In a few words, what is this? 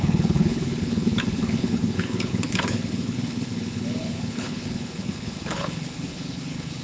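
machine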